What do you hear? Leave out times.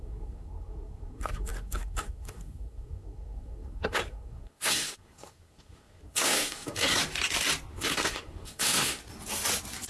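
Skincare and toiletry packaging being handled: plastic wrappers and foil sachets rustling, and items tapping as they are set onto shelves and into storage bins.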